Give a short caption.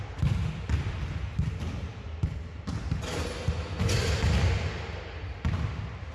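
Basketballs bouncing on an indoor court floor: irregular thuds, sometimes several in quick succession, throughout.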